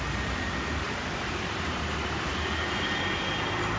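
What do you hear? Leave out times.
Steady city traffic noise: cars running along a wet street, a continuous low rumble with tyre hiss.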